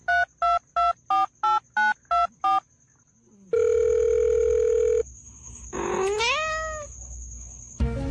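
Ten quick telephone keypad dialing beeps, each at a different pitch, as a finger pokes a cat's face like buttons. Then a steady telephone tone for about a second and a half, and near the end a cat meows once.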